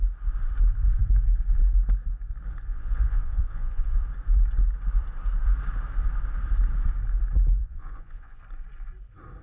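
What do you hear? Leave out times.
Downhill mountain bike ridden fast over a rough trail, picked up by a helmet-mounted camera: a steady loud rumble of wind and trail buffeting the microphone, with frequent sharp knocks and rattles from the bike over bumps.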